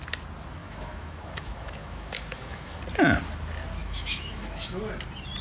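A few faint clicks from a Pentax Spotmatic film camera being handled and worked while its shutter is jammed and will not release. About halfway through, a brief louder sound drops sharply in pitch.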